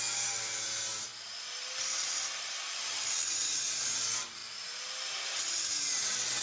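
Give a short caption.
Angle grinder cutting through a school bus's sheet-metal side panel: a loud, continuous grinding whose pitch sags and wavers as the wheel bites.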